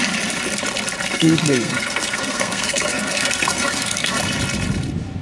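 A small garden fountain splashing: a steady spray of water falling into a stone basin, which stops abruptly near the end. A brief voice is heard about one and a half seconds in.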